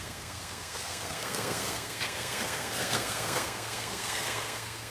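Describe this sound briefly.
Small waves breaking and washing up a pebble beach, with wind rumbling on the microphone.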